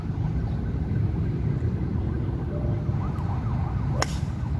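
A golf club striking a ball in a full swing: one sharp crack about four seconds in, over a steady low rumble.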